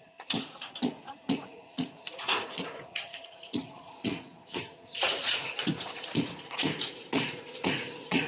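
Footsteps on a concrete roof deck, a steady walking pace of about two steps a second, over a faint steady hum.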